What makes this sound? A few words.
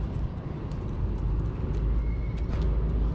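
ferry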